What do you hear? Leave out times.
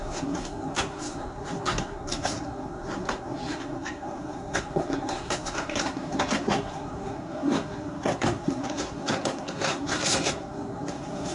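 A cat digging into a cardboard box of cat-food pouches with its head and paws. It makes irregular crinkling, scratching rustles, with bursts of quicker crackling now and then as it works at the packets to pull one out.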